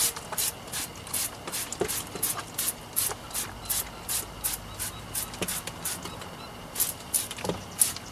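Hand trigger spray bottle of solvent-based dressing pumped over and over, each squeeze a short hiss of spray, about three a second, with a brief pause about two-thirds of the way through.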